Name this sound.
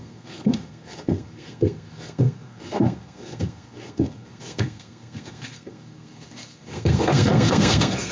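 breathing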